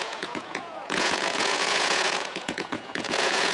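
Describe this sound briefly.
Fireworks display: aerial shells bursting with dense crackling and many sharp bangs. It comes in waves.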